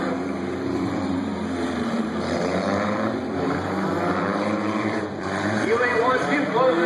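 Several race-car engines running together as old passenger cars lap a dirt figure-8 track, a steady drone with the pitch shifting as the drivers work the throttle.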